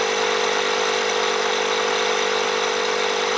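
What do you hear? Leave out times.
Black & Decker 20V MAX cordless inflator's battery-powered compressor running steadily, a loud, even drone with a hum, as it pumps up a lawnmower tire toward a 10 PSI preset.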